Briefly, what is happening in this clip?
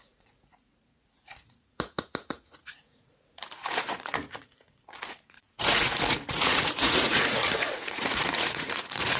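A thin clear plastic bag packed with plastic doll accessories crinkles and rustles as hands squeeze, open and empty it.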